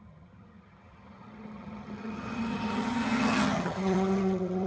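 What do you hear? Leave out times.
Skoda Fabia Rally2 Evo rally car's 1.6-litre turbocharged four-cylinder engine held flat out at a steady full-throttle note.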